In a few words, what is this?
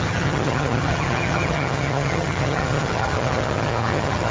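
ambience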